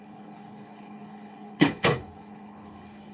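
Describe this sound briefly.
Carbon arc lamp.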